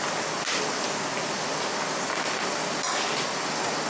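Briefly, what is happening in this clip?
Metal tongs clicking and tapping as thin frozen ice cream sheets are lifted and stacked on a ceramic plate.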